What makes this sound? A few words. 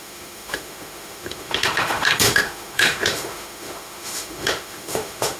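torque wrench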